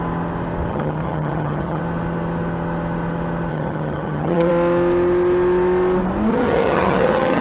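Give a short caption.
Ferrari 430 Scuderia's 4.3-litre naturally aspirated V8 heard from inside the cabin, running at a steady drone with the revs slowly climbing.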